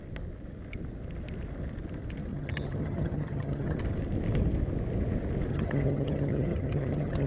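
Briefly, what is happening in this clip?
Wind buffeting the microphone on a fast downhill bicycle ride over a dirt trail, with tyre rumble and scattered clicks and rattles from the bike and the ground.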